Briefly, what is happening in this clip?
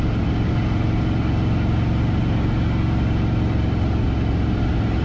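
Harley-Davidson Fat Boy Lo's air-cooled V-twin running under way.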